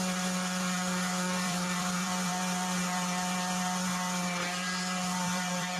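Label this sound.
orbital sander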